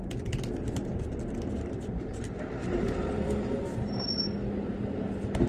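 Typing on a MacBook Air laptop keyboard: an irregular run of light key clicks over a steady low background rumble.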